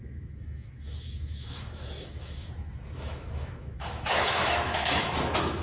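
High, thin chirping of swiftlets for a few seconds, then, from about four seconds in, a long harvesting pole rasping against a wooden ceiling plank as it scrapes off a swiftlet nest.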